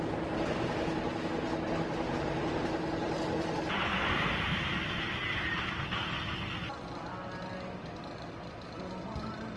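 Wooden roller coaster train (Philadelphia Toboggan Coasters) rumbling and clattering along its wooden track. A brighter, rushing sound cuts in abruptly about three and a half seconds in and stops just as abruptly about three seconds later.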